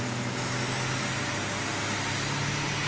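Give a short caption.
A-10 Thunderbolt II jets running up their TF34 turbofan engines on the ground.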